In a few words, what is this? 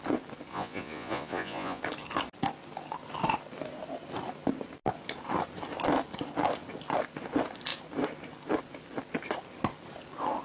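eating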